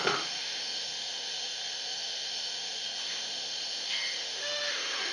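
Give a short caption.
Sound system of an Sn3 model steam locomotive hissing steadily as the engine stands with its log cars.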